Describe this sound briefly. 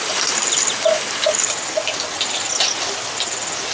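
Outdoor ambience: a steady high-pitched insect drone with short, repeated bird chirps, and scattered light clicks and rustles.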